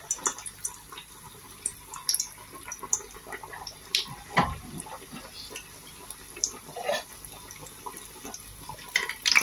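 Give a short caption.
Vegetable pithas deep-frying in hot oil, with the oil crackling and popping.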